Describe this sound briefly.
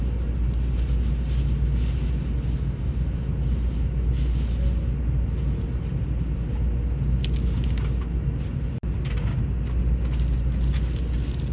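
Steady low rumble of a Shinkansen bullet train running at speed, heard inside the passenger car, with a few light clicks now and then.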